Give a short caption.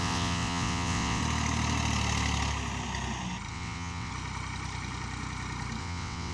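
Massey Ferguson 240 tractor's three-cylinder diesel engine running steadily while working a rear blade through soil.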